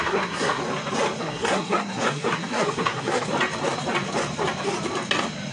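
Fluted pastry cutter wheel drawn quickly across a sheet of rolled dough on a wooden board, a rapid rhythmic scraping at about five strokes a second.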